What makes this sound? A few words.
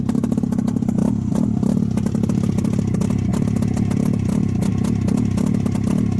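snowmobile engine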